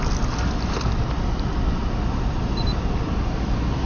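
Steady low rumble of wind buffeting the microphone while a small smallmouth bass is reeled in on a spinning rod, with a few light splashes in the first second.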